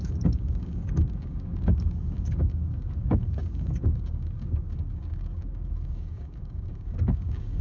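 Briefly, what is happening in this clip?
Car cabin sound while driving on a wet road.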